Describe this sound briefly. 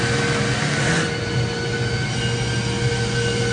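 Steady factory machinery noise in a cabinet-making shop.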